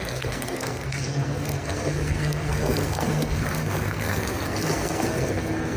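A motorboat's engine drones steadily on the river, a low hum that grows a little stronger about half a second in. Faint clicks and scrapes of a knife filleting sockeye salmon sound over it.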